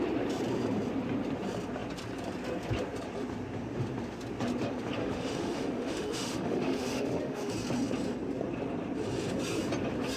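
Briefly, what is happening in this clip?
Ride-on miniature railroad train running along its track, heard from a passenger car: a steady rumble from the wheels and cars with frequent short clicks.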